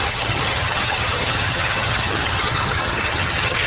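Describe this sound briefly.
Steady rush of a small stream's running water.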